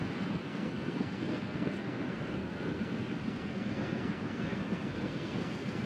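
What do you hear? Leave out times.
Passenger carriages of a steam-hauled train rolling past close by: a loud, steady rumble and clatter of steel wheels on the rails.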